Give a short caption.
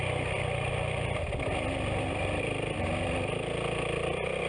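Dirt bike engine running hard under race riding, its note repeatedly rising and dropping as it revs and changes gear. Heard close up from a bike-mounted camera, with wind noise over it.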